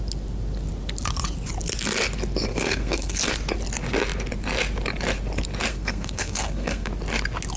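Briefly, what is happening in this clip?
Close-miked mouth sounds of chewing a burrito bowl, with the crisp crunch of tortilla chips being bitten.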